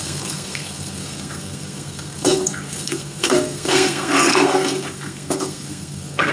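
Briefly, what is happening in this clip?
Metal spatula stirring and scraping vegetables in sauce in an iron kadai, with several separate scrapes and knocks against the pan over a low sizzle.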